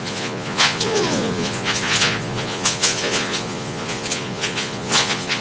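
Sheets of drawing paper being handled and flipped: a string of crisp rustles and taps, the sharpest about half a second in. A brief tone falling in pitch sounds just after that first tap.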